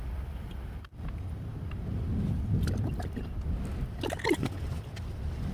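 A steady low background rumble with a few faint light taps and handling sounds as hands fold and crimp dumpling wrappers on a wooden cutting board.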